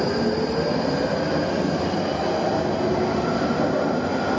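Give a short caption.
London Underground 1995 Stock train pulling out of a deep-level tube station and accelerating away into the tunnel. Its electric traction motors whine, rising steadily in pitch as it gathers speed, over a continuous rumble of wheels on rail.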